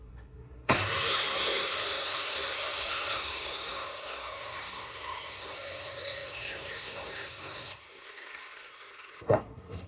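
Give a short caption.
Pallet boards knocking and clattering on a wooden workbench as they are handled.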